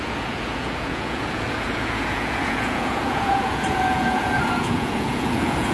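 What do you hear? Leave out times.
Busy street traffic passing close.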